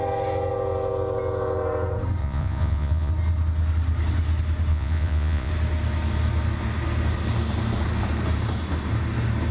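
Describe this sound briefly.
Diesel freight train approaching and passing a grade crossing while the crossing bell rings steadily.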